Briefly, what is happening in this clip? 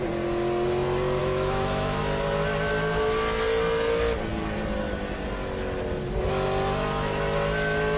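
Race car engine revving hard through the gears.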